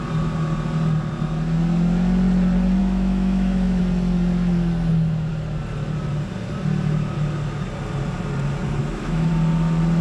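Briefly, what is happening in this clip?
Segway Villain side-by-side UTV engine running under load off-road, its pitch climbing and dropping several times as the throttle is opened and eased.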